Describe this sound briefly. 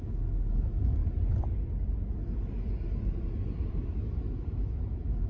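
Car running on the road, heard from inside the cabin.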